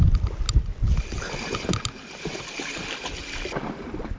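Wind buffeting the microphone, then a steady whirr from a spinning reel as a hooked mackerel is wound in, cutting off suddenly near the end.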